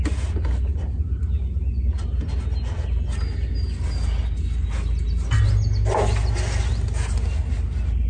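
Large oil filter wrench clicking and scraping on a car oil filter as it is twisted to loosen it, with one sharp click about six seconds in, over a steady low rumble.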